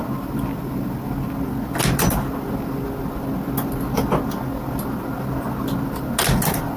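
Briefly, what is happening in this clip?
Metal latch needles on a Brother KR850 knitting-machine ribber bed clicking as they are pushed by hand into and out of working position: scattered sharp clicks.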